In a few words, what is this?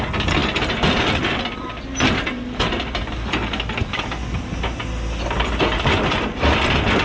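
excavator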